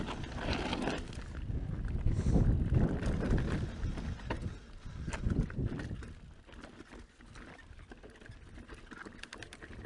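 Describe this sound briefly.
Scott Genius full-suspension mountain bike riding down a rough rocky trail: tyres on loose rock with many sharp clicks and rattles of chain and frame over a low rumble.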